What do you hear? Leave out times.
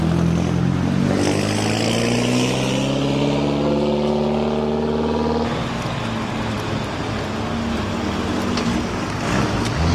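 Rally car engines accelerating away one after another, each engine note climbing in pitch and dropping back at the gear changes.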